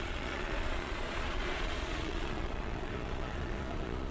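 Large diesel expedition truck's engine running as it drives off at low speed, heard from inside the cab as a steady low rumble mixed with cab and road noise.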